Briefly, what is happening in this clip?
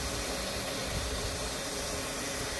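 Water rushing from a water-tower spout into the tank of narrow gauge steam locomotive WW&F #9, mixed with steam hissing from the locomotive; a steady, even rush of noise.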